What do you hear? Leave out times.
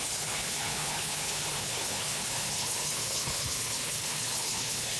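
Steady loud hiss with a low hum underneath, typical of workshop background noise.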